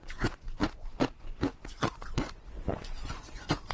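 Crushed ice being chewed, with a crisp crunch about two and a half times a second in a steady rhythm.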